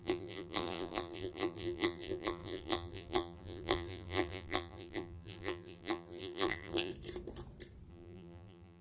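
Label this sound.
seal installation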